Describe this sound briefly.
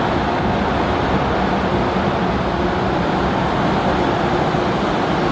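EH200 electric locomotive running slowly through a station with a 413 series EMU in tow.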